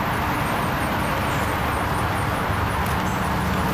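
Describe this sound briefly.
Outdoor background noise.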